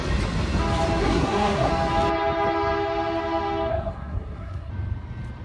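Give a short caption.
Diesel freight locomotive's multi-chime air horn blowing the grade-crossing signal, long, long, short, long, with each blast sounding several notes at once. The long final blast runs over the rising low rumble of the locomotive passing close by.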